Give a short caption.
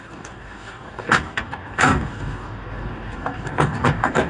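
Sharp metal knocks and clanks from parts of a welded metal roof cage being fitted and handled.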